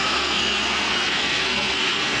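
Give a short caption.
Handheld electric polisher with a foam pad running steadily against a truck's painted steel hood, a continuous whirring hum as it polishes the paint.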